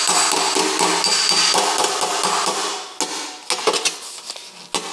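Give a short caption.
A body hammer tapping quickly on a dented sheet-steel motorcycle fender, in runs of light strikes with short pauses, the panel ringing under the blows as the dent is worked smooth.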